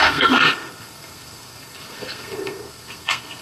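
Brief rustle and scrape of accordion-folded paper strips being slid across a table, then near silence broken by a single faint click about three seconds in.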